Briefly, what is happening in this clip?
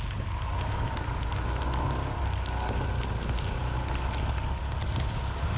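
Wind buffeting the microphone of a moving action camera in a steady low rumble, over the hiss of heavy rain, with scattered ticks of raindrops striking the camera housing.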